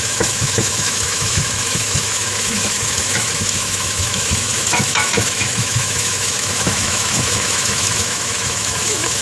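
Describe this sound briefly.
Sliced onions sizzling in hot oil in a stainless steel pot, stirred with a wooden spatula that scrapes and knocks against the pot now and then.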